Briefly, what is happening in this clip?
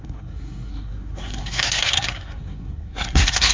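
About eight short bursts of rattling and clinking from the bullet-holed cable modem as it is handled, with broken bits loose inside its plastic case.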